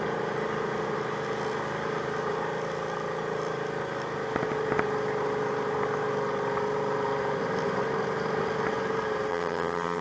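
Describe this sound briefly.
Off-road vehicle engines of an ATV and a side-by-side idling steadily while bogged in deep mud, with a few sharp clicks.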